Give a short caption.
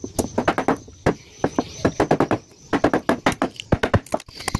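A machete chopping and splitting wood: many sharp knocks of the steel blade biting into a hardwood block at an irregular pace, in quick runs broken by short pauses.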